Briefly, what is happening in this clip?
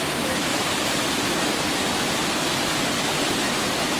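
Loud, steady rush of river water pouring over falls, an unbroken wash of noise.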